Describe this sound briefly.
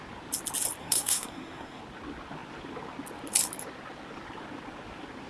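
Small plastic seed beads clicking and rattling against each other and the needle.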